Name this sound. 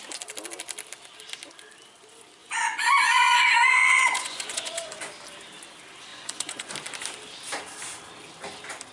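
rooster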